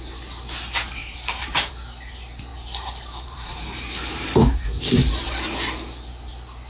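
Plastic paint cups being handled: a few light taps, then two sharper knocks about half a second apart, about two-thirds of the way through.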